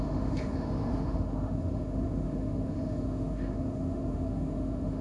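Steady background hum and hiss of room noise with a constant mid-pitched tone, like a running appliance, and two faint clicks.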